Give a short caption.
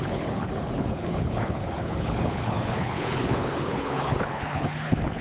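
Heavy wind buffeting on the microphone over a car's engine and tyre noise as a camouflaged Mercedes ML Coupe prototype moves past.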